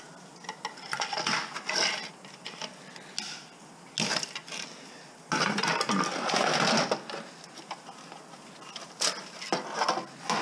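Hand tools working a piece of scrap apart: irregular clicks, knocks and scraping as the parts are pried and loosened, with a longer, louder stretch of scraping about five and a half seconds in.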